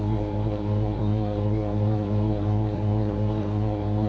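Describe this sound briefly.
Engine-driven inflator fan running steadily, blowing cold air into a hot-air balloon envelope during cold inflation; a constant engine drone with a slight regular pulse.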